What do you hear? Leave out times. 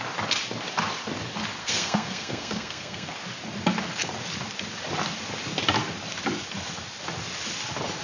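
Footsteps of several people walking in procession.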